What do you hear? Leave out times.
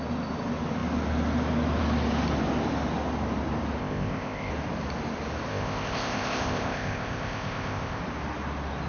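Expressway traffic.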